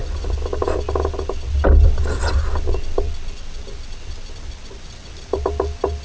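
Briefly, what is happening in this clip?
Scattered knocks, taps and clatter of a largemouth bass being landed and handled in a plastic kayak.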